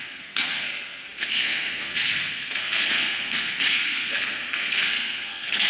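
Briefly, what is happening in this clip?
Padel rally: a padel ball being struck by rackets and bouncing on the court and walls, each hit a sharp crack with a hall echo.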